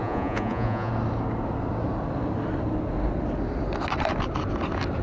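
Steady outdoor background rumble with a faint low hum. About three and a half seconds in come a few sharp clicks and rustles as the worn camera moves with the angler.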